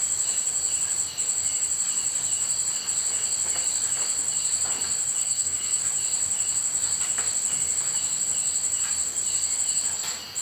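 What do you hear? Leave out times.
A chorus of crickets trilling steadily at a high pitch, with a faster pulsing chirp beneath it. Underneath runs a soft even hiss of light rain with scattered faint drips.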